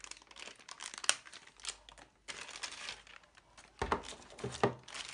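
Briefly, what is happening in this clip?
Clear plastic bag crinkling and rustling as a laptop power adapter and its cable are pulled out of it.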